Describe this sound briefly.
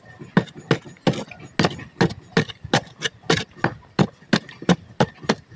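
A thin metal rod knocking and chipping at the hardened clay of a pit forge's mouth.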